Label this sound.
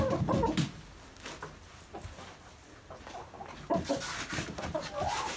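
chicken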